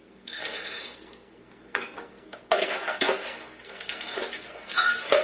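Frozen partridgeberries rattling and clattering as they are tipped from a plastic container into a measuring cup. A rustle comes first, then after a short lull several clattering pours about one and a half seconds in.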